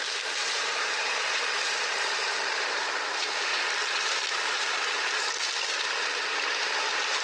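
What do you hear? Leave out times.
A John Deere 3050 tractor's diesel engine running steadily under load while driving a hedge cutter whose flail head chops through hedge branches, giving a continuous engine drone mixed with rattling, crackling cutting noise.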